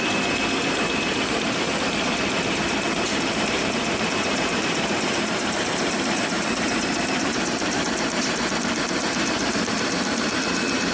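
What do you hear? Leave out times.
Facial tissue machine with two embossing units running at speed: a steady mechanical din with a fast, even clatter.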